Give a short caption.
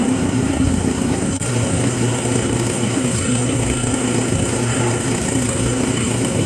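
Steady electrical and fan hum from a powered-up Karl Suss MJB3 mask aligner setup.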